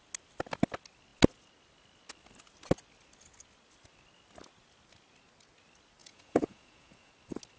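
Hand crimping tool clamping a metal pin contact onto a cable end: a quick run of sharp metallic clicks, then a few more scattered clicks and knocks as the tool and the crimped pin are handled on the tabletop.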